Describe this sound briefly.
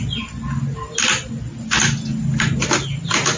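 Keys of a mechanical keyboard with plastic keycaps being typed on: irregular sharp key clicks in quick runs, with short pauses between them.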